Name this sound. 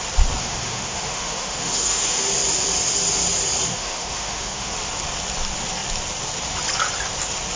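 water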